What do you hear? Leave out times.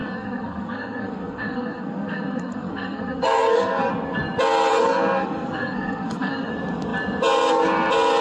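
Via Rail passenger train running past.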